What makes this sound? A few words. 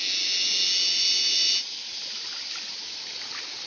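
river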